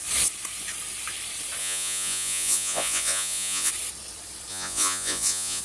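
Chopped onions, green chillies and tomatoes sautéing in oil in an aluminium pressure cooker, sizzling steadily, while a metal ladle stirs them, clinking and scraping against the pot a few times. The sizzle eases after about four seconds.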